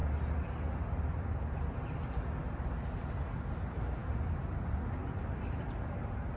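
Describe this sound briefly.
Steady low background rumble, with faint short high chirps of small birds now and then.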